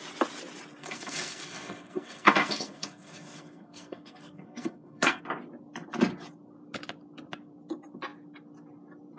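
Clear plastic bag crinkling and rustling as a waffle maker is pulled out of it, then scattered taps and knocks as the plastic appliance is handled and set down on a glass tabletop.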